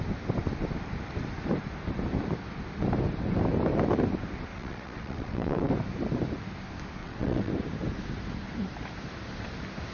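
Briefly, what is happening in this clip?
Wind buffeting the microphone in irregular gusts over the steady wash of breaking surf.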